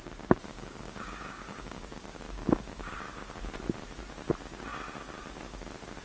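A person breathing hard and rhythmically, a breath about every two seconds, with four short sharp knocks or clicks in between.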